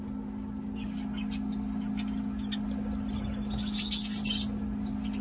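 Small aviary birds chirping and squeaking in short scattered calls, busiest about three and a half seconds in, over a steady low hum.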